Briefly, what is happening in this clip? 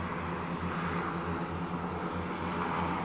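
Passenger hovercraft's engines and propellers running steadily as it passes, over a hiss of wind and sea.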